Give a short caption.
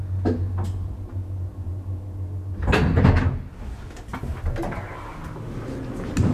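KONE hydraulic elevator.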